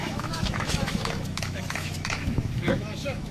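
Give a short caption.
Pickleball paddles striking a plastic pickleball during a rally.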